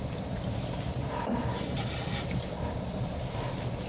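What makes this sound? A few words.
salt sprinkling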